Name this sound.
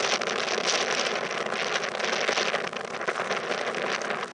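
train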